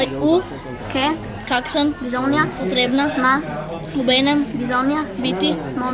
Stazione Topolo 1999, children speaking Slovene and Italian
Grimacco UD, Italy, 11 May